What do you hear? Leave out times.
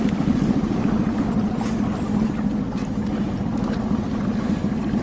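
Suzuki outboard motor running at a steady speed, pushing an inflatable boat along the river, with a steady drone.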